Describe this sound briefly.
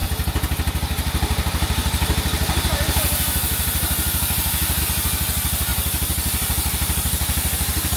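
Sawmill band saw machinery running steadily.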